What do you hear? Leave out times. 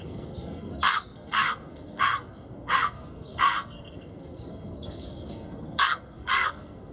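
Crows cawing in three runs of four or five harsh caws.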